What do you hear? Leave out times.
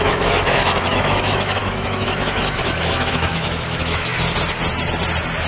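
Several small vintage-bodied oval-track race cars racing in a pack, loud engine noise with the revs rising and falling as they go through the turn.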